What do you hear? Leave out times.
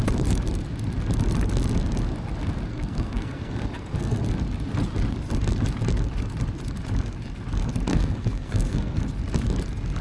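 Wind buffeting the microphone of a camera on a moving mountain bike: a loud, steady low rumble.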